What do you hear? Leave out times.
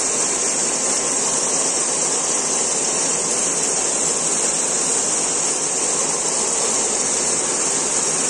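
Richpeace multi-needle computer quilting machine running, its long row of needles stitching fast enough to blend into one loud, steady noise.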